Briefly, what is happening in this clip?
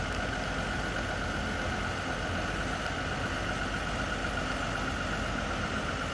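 Heavy truck engine running steadily at idle.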